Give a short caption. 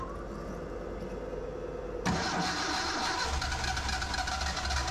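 Datsun 1200's Nissan A12 four-cylinder engine being started.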